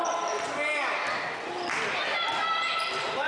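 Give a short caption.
A basketball bouncing on a hardwood gym floor during play, among echoing voices of spectators and players in the hall.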